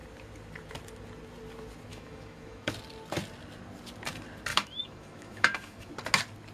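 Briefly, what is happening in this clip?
Young peafowl pecking at its food, its beak striking the newspaper-lined cage floor and food bowl in sharp, irregular taps, a few much louder than the rest.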